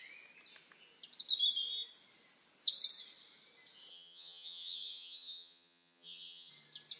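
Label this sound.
songbird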